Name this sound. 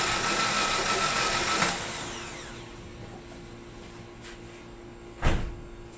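starter motor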